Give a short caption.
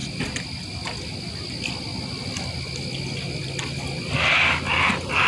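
Steady evening chorus of insects trilling in two unbroken high tones.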